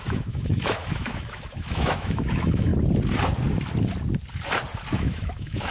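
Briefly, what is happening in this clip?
Muddy water sloshing and splashing as a plastic bucket is dipped and tipped out again and again, bailing a shallow pool.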